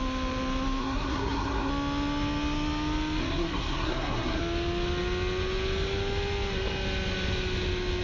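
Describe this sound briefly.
Sport motorcycle engine running hard on a racetrack, heard from an onboard camera with heavy wind rush.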